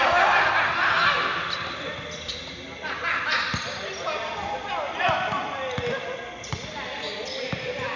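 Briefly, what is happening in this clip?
A basketball bouncing and being dribbled on a hard court, with players shouting to each other several times over it.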